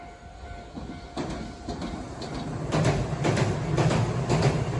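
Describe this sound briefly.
A Hiroshima Electric Railway tram runs past.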